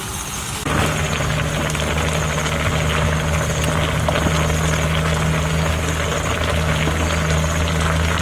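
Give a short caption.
Outdoor ambience with insects buzzing in a pulsing high tone and a few light clicks.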